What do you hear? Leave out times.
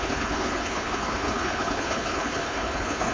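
Pacemaker metal lathe running with its chuck spinning while a Forma SP CNMG carbide insert takes a turning cut on a metal workpiece: a steady machine noise with several held tones, unchanging in level.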